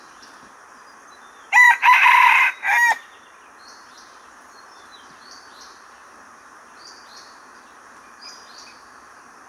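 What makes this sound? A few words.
rooster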